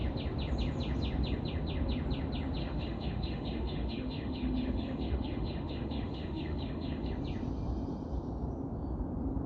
Soundscapes > Nature
A northern cardinal sings amongst other birds.